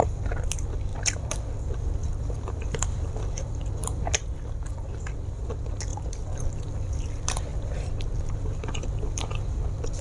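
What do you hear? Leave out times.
Close-miked chewing and biting of a mouthful of raw lalapan greens and food eaten by hand.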